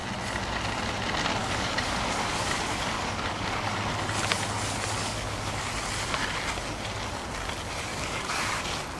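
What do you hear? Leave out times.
Small plastic wheels of a child's scooter rolling down a paved slope.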